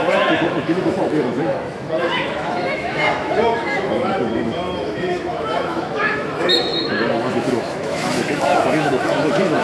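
Overlapping chatter of several men's voices at a small football ground, no single speaker clear.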